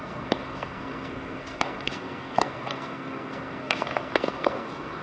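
Baseball smacking into leather gloves during a game of catch: a few sharp pops with other scattered light clicks, over a steady low hum.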